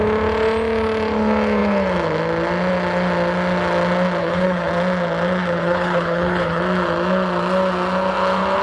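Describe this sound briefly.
Dodge Ram's Cummins diesel engine held at full throttle under load while pulling the sled, its pitch wavering and sagging late in the pull.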